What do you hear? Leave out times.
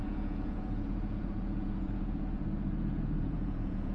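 Peterbilt 389 semi truck's diesel engine running steadily at low speed, a constant low drone.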